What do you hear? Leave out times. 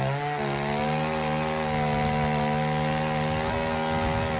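Echo CS-355T top-handle two-stroke chainsaw running at full throttle through pine, its pitch dipping and wavering under load.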